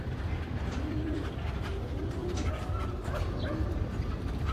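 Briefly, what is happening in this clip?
Pigeons cooing, a string of low, repeated coos.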